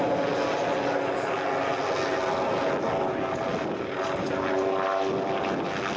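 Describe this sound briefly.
MD 500 light helicopter flying display manoeuvres: its turboshaft engine and rotor blades run loud and steady, the pitch of their hum sliding down and back up as it swings toward and away.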